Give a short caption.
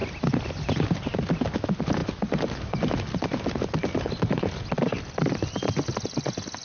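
Horses' hooves clip-clopping on a dirt road as two horses ride away, the hoofbeats growing fainter.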